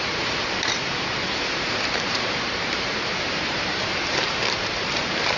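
Steady low outdoor hiss with a few faint clicks scattered through it.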